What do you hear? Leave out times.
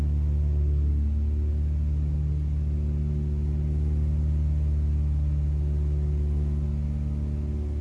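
The twin piston engines and propellers of a Britten-Norman Islander, heard inside the cabin in flight on approach.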